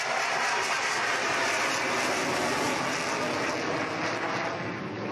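Jet noise from an Avro Vulcan bomber's four Rolls-Royce Olympus turbojets as it passes overhead and climbs away. It is a loud, steady rushing noise that fades a little near the end.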